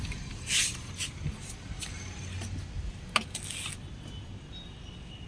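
Plastic trigger spray bottle squirting in two short hissing bursts, about a second in and again about three and a half seconds in, with a few light clicks.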